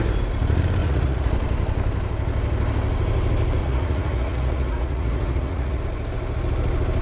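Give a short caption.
Honda NC750X's parallel-twin engine running at low speed over cobblestones, with a steady low rumble and rapid flutter from the tyres on the cobbles.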